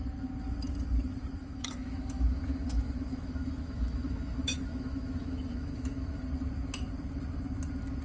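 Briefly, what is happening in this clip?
Scattered light clinks and taps of tableware, a dozen or so spread irregularly, over a steady low hum.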